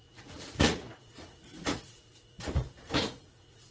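Four knocks and thuds while a jar of pre-cut garlic is fetched and handled, the loudest about a second in and near the three-quarter mark.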